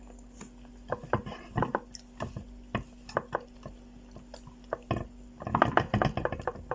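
Close-up eating sounds: chewing and wet mouth smacks, with scattered soft clicks of fingers picking at food in a frying pan. A denser run of smacking comes about six seconds in.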